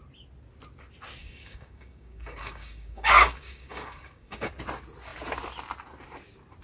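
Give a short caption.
Domestic chickens clucking faintly.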